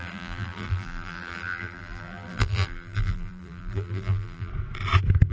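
Distant ATV engines droning under low bumps and wind noise on a helmet-mounted camera. The drone fades about two and a half seconds in, with a sharp click at that point and a short burst of hiss and knocks near the end.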